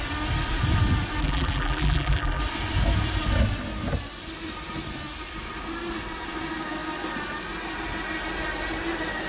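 Electric-converted MTD lawn tractor driving on its 24 V motor and speed controller: a steady whine with several pitches that rises slightly near the end, over a low rumble that is strongest in the first four seconds.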